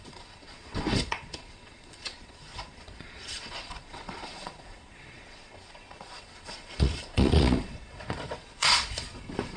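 Plastic bottom cover of a laptop being handled and pressed so its clips snap into place: scattered faint clicks, a few dull thumps about seven seconds in, and a sharp snap about a second later.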